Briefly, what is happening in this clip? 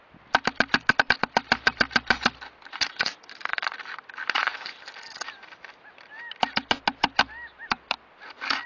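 Male woodpecker pecking hard at a trail camera's housing, heard from inside the camera.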